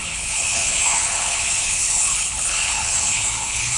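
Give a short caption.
Small children's bicycles with training wheels rolling slowly over a concrete lane, giving a mechanical clicking and rattling over a steady high hiss.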